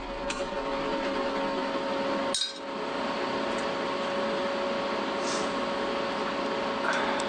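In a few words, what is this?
revolver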